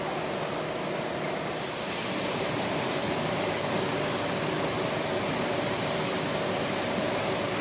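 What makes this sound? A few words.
machinery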